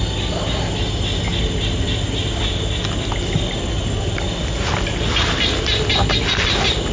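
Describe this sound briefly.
A steady, high-pitched chorus of night insects. Over it come footsteps crunching on dry leaf litter.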